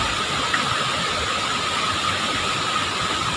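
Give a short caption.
Steady rush of water over a river's small cascades, an even hiss with a thin steady high tone running through it.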